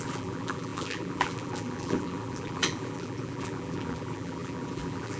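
Wet cornbread dressing mix, soaked with chicken broth, being stirred in a plastic bowl: soft squelching, scraping strokes about a second apart. A steady low hum runs under it.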